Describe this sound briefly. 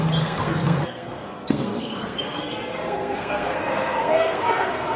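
Live sound of a basketball game in a gymnasium: the ball dribbling on the hardwood floor, squeaks and indistinct voices from the players and crowd.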